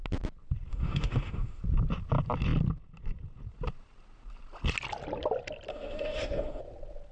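River water sloshing and splashing against a camera held by someone wading waist-deep, with irregular knocks and splashes. About five seconds in there is a splash as the microphone goes under, and the sound turns muffled and gurgling.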